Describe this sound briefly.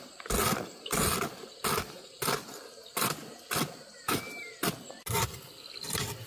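A blade chopping into wood by hand.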